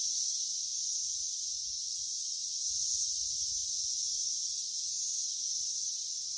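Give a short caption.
Dense chorus of cicadas: a steady high-pitched drone.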